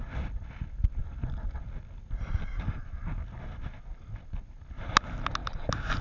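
Wind buffeting an action camera's microphone, with scattered sharp knocks and clicks; the clicks come thickest a couple of times near the start and in a cluster near the end.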